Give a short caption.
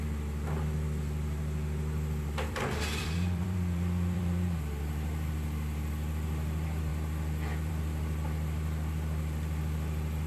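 Diesel engines of hydraulic excavators (a Komatsu and a Kobelco 200) running steadily.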